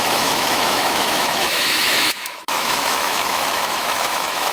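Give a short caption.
A milling machine runs with a faint steady whine.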